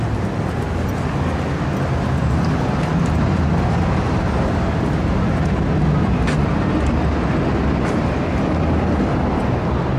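Steady wind noise buffeting the camera microphone, a low wavering rumble with a thin hiss above it.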